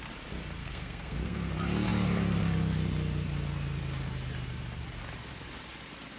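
BMW adventure motorcycle riding past on a dirt road: the engine grows louder to a peak about two seconds in, then fades as it moves away.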